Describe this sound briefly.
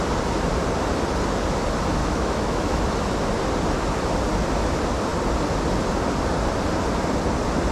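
Steady rushing of river water pouring over a weir: an even, unbroken hiss.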